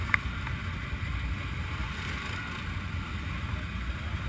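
ATV engines idling: a steady low rumble with one sharp click under half a second in.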